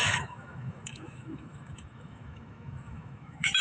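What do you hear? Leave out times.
Metal hand tools being handled on a concrete floor: a few light clicks and knocks, a rustling scrape.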